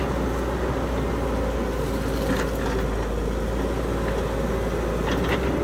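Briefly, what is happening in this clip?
Caterpillar hydraulic excavator's diesel engine running, its pitch dipping and recovering as the hydraulics take load while the machine swings and moves. A few sharp knocks sound over the engine.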